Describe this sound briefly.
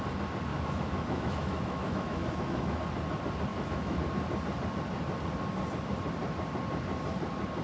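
Tobu 9050 series commuter train heard from inside a quiet unpowered control trailer car while running: steady wheel and track noise with a thin, steady high tone.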